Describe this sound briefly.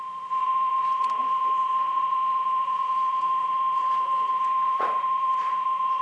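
NOAA Weather Radio 1050 Hz warning alarm tone, the signal that a warning follows, played through a Midland weather alert radio's speaker.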